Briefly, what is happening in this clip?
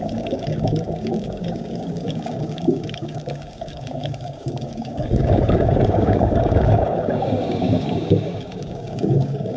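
Scuba diver breathing through a regulator underwater.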